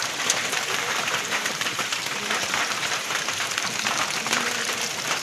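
Steady rain falling on a wet paved road and puddles: an even hiss made of many fine drop ticks.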